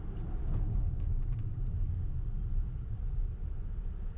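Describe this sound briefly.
Steady road and tyre rumble heard inside the cabin of a Tesla Model X 100D.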